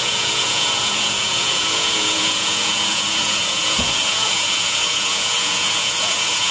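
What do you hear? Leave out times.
Large band sawmill cutting lengthwise through a mahogany log: a steady high whine from the blade in the wood.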